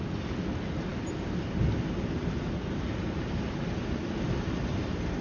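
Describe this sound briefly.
SM42 diesel shunting locomotive running as it hauls a slow freight train of covered hopper wagons past, with the clatter of the wagons' wheels on the rails.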